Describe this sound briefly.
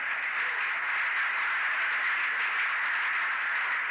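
Audience applause: dense, steady clapping that swells in just before and holds at an even level.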